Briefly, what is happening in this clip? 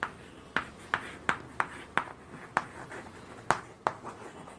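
Chalk writing on a chalkboard.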